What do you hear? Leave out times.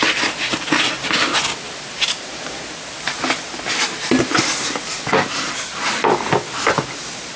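Handling noise of a chef knife being lifted out of its box and turned in the hand: scattered soft clicks, knocks and scrapes against the box.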